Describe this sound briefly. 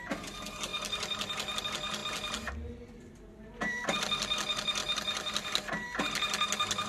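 Zebra ZT410 industrial thermal label printer printing a run of barcode labels: a steady motor whine with fast fine ticking as the labels feed out.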